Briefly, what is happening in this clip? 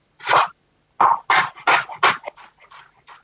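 Kitchen knife chopping onion on a cutting board.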